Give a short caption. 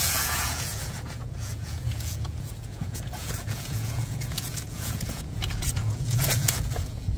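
Camping tools and gear being handled and packed into a nylon backpack organizer: scattered clicks, knocks and scrapes.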